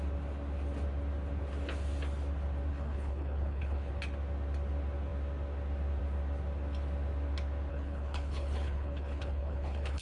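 Steady low rumble of an indoor shooting range's ventilation, with scattered faint clicks and light knocks. The rumble drops off abruptly just before the end.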